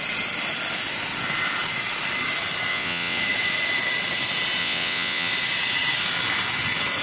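A workshop machine running steadily: an even hiss with a faint high whine.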